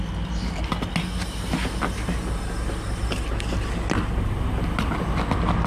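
Refrigerator compressor humming steadily while refrigerant is being charged into the system, the low-side gauge reading about 15. A few sharp clicks are heard over it, the loudest about a second in, about four seconds in and about five seconds in.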